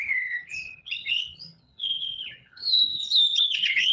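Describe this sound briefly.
Caged oriental magpie-robin singing: a long run of varied whistled and chirped phrases with quick up-and-down slurs, broken by short pauses.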